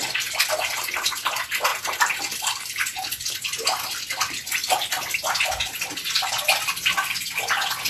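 Water dripping fast and irregularly from a leaking ceiling, many drops splashing into a bucket on the floor.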